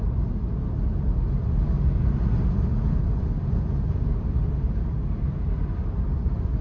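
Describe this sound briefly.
Steady tyre and wind rumble inside a 2022 Honda Insight driving with the sunroof open.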